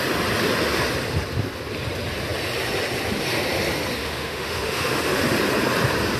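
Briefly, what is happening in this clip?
Small Black Sea waves breaking and washing onto a sandy beach, swelling and ebbing as each wave comes in, with wind buffeting the microphone.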